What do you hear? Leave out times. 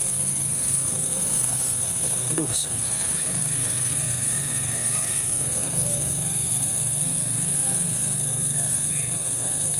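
Steady outdoor night background: a constant high-pitched drone over a low hum.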